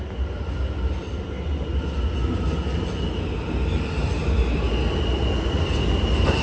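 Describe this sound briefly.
New York City subway train of R160 cars pulling into an underground station: a low rumble of wheels on rail that grows steadily louder as the cars come alongside.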